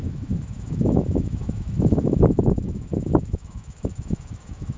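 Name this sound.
insects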